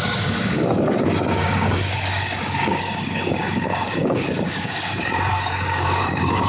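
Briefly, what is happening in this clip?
Diesel engine of a JCB 3DX backhoe loader running while it digs and loads earth, the engine note swelling under load several times as the bucket works.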